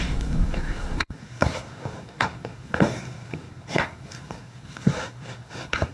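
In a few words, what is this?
joint cracking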